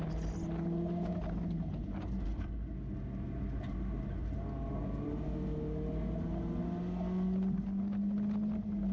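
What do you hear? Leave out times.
Mazda Miata's four-cylinder engine pulling hard on track.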